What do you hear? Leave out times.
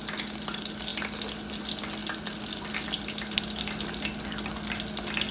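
Frozen samosas deep-frying in hot oil in a stainless saucepan, a steady sizzle full of small crackles and pops. A steady low hum runs underneath.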